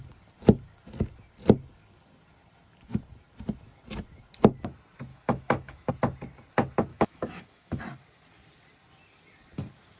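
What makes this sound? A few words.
knife chopping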